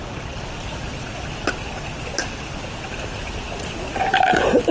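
Two sharp metallic clicks, then a burst of clatter near the end as a thin metal mess-kit pot is handled with its pot grip, taken off the fire and set down.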